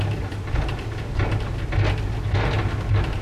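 Footsteps of several people walking on a wooden corridor floor, uneven knocks about two a second, over a steady low hum.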